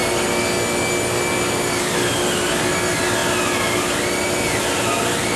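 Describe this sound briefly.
Blown-film line for PVC shrink film running: steady machine noise with motor hum from the extruder, blower and film winder.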